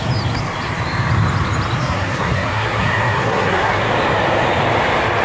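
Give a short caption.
Class 37 diesel locomotive with an English Electric V12 engine approaching on the line, its engine and rail noise growing gradually louder as it comes closer.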